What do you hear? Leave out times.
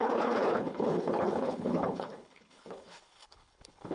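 Small potatoes tumbling out of a wicker basket into a metal wheelbarrow tray, rattling against the metal and each other. They come in four pours.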